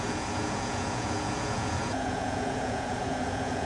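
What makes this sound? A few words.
static noise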